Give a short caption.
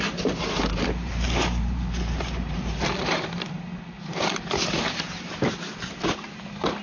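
Items being handled on a table: cardboard boxes and plastic bags crinkling and rustling, with irregular taps and knocks throughout.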